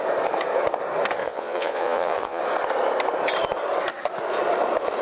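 Skateboard wheels rolling steadily over concrete, with a few sharp clacks of the board scattered through.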